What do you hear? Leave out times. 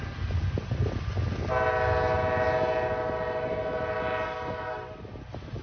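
CSX diesel freight locomotive running past at the head of a double-stack container train, with a steady low engine rumble.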